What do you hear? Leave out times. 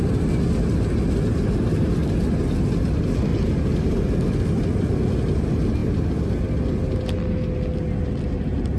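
Airliner's wing-mounted jet engine and the rush of the landing rollout, heard inside the cabin.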